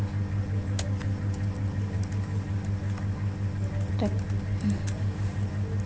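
Steady low mechanical hum, pulsing rapidly and evenly, with a couple of faint clicks about a second in and about four seconds in.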